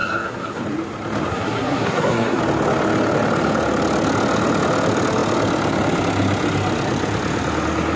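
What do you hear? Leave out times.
Fiat 640 tractor's diesel engine working under load as it drags a rear blade through manure and earth.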